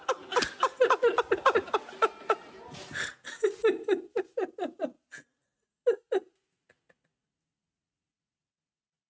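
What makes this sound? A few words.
laughter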